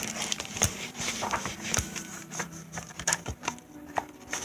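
Hardcover picture book being handled and opened: a series of soft taps and rustles from the cover and pages, over a faint steady room hum.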